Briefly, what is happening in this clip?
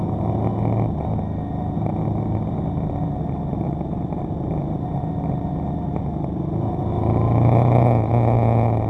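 Motorcycle engine running under way with wind rush.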